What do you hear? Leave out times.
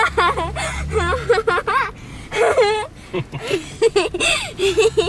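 Passengers' wordless, wavering cries and laughter as an SUV bounces over sand dunes, with the engine's low rise and fall underneath.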